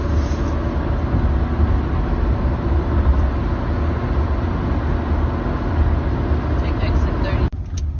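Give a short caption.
Steady road and engine noise heard inside a car's cabin at highway speed.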